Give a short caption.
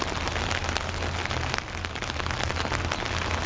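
Steady rain, with many small drop ticks and a low hum underneath.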